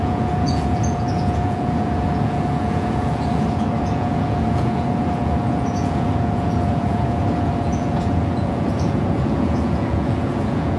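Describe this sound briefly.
Interior running noise of a Scania L94UB Wright Solar single-deck bus cruising at speed.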